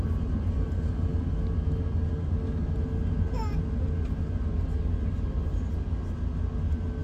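Steady low rumble and hum of an Airbus A380's cabin, with a short high squeal falling in pitch about three and a half seconds in.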